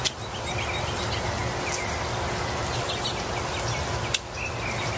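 Felco hand pruners cutting rose canes: three sharp snips about two seconds apart, over a steady low rumble with faint bird chirps.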